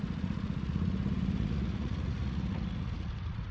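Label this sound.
utility vehicle engine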